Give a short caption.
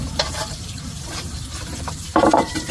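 Scattered knocks and clatter of pots.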